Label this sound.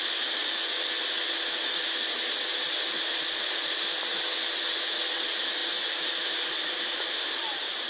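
hiss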